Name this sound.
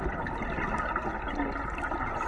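scuba bubbles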